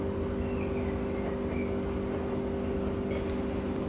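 A steady low hum of room tone made of a few fixed low tones, with no distinct sound of the knife cutting through the tart above it.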